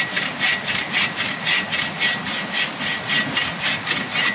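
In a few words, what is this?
saw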